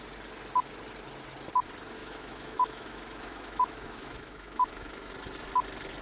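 Film-leader countdown beeps: six short, identical high beeps, one each second, over a steady rattling whirr and hiss like a film projector running.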